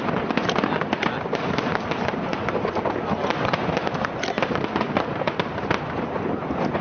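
Aerial fireworks going off in quick succession: a dense run of sharp pops and bangs, several a second, over a steady rumble.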